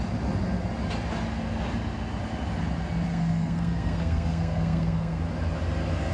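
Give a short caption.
Freight train passing: a steady diesel locomotive rumble and the rolling noise of wheels on rail.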